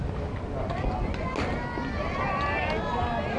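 A single sharp crack of a pitched softball at home plate, less than halfway in, followed by spectators' calls and chatter.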